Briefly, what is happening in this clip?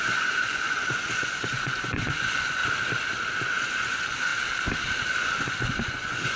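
Seawater splashing and rushing over a GoPro on a surfer in the surf, over a steady hiss of moving water.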